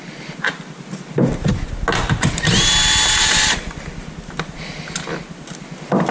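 Compact cordless impact driver with a socket running for about a second as it spins out a 13 mm bolt holding the front trunk tub. A few clicks and knocks come before and after, from the socket going onto the bolt and the tool being handled.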